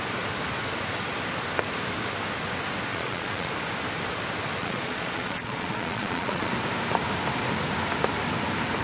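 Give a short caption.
Steady rain falling, a continuous hiss with a few sharp ticks of drops.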